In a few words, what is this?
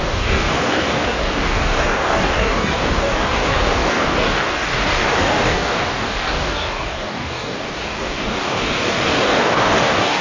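ocean waves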